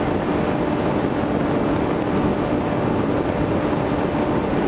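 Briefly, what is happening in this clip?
Motor and propeller of an FPV model aircraft, heard through its onboard camera: a steady drone over a rush of air noise.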